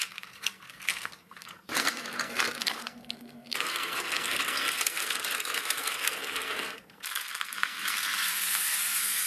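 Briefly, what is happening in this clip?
Small gravel stones pouring and rattling onto a concrete floor and into the plastic bed of a toy dump truck, with sharp clicks of stones and toy excavator buckets.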